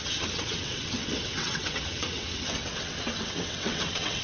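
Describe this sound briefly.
Automated motor magnet-assembly machinery running: a steady hiss with many small clicks and clacks as pneumatic cylinders and grippers move the parts.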